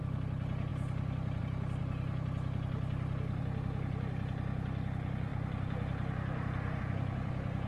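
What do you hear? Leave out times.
Massey Ferguson GC1710 sub-compact tractor's three-cylinder diesel engine running at a steady speed while the backhoe is worked.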